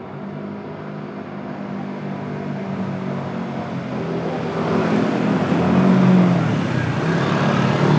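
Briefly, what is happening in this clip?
A motor vehicle passing close by on a city street.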